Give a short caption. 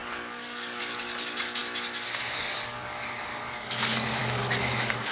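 Gloved hands handling small plastic containers and lids and mixing epoxy in a paper cup.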